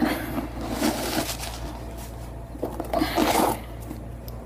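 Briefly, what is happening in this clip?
Rustling and scraping of a Nike KD 6 sneaker being handled while its insole is pulled out: several short, irregular scuffs.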